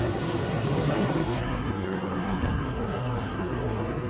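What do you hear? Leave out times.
Fishing boat running at speed on open sea: a steady engine drone under water rushing and splashing along the hull.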